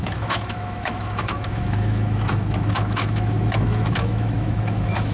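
Cabin noise of a moving van: a steady low engine and road hum that grows a little louder about halfway through, with frequent sharp clicks and knocks scattered through it.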